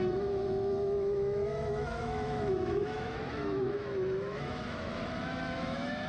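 Brushless motors of a 6S FPV racing quadcopter (Lumenier ZIP 2407 1700Kv, DAL Cyclone 5040 props) whining in flight, the pitch rising and dipping as the throttle changes, with wind rumble underneath from the onboard camera's microphone.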